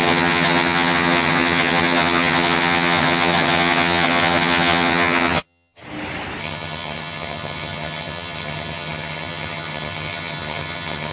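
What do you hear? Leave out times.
Muddy floodwater rushing in a torrent, a loud steady wash of churning water.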